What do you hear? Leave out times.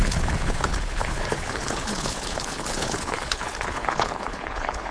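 Mountain bike tyres rolling over a loose stony track: a steady crackle of many small clicks, with wind rumbling on the microphone.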